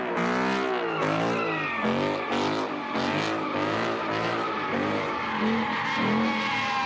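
Car doing donuts: its engine revs up and down again and again as the spinning rear tyres squeal and smoke.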